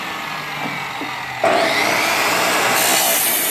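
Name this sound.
chop saw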